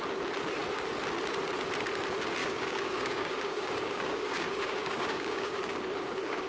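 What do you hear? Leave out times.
Road bicycle riding along asphalt: steady wind rush and tyre noise, with a constant hum.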